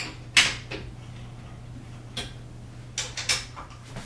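A handful of sharp clicks and knocks as the wooden changing table's parts and hardware are handled at its top rail during assembly, bunched in the first second and again near the end, over a faint steady hum.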